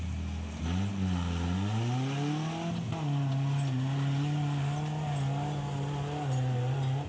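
Toyota 4Runner's 22RE four-cylinder engine revving hard under load as the truck climbs a snow bank. The revs climb over the first few seconds, hold high and steady, then fall away near the end.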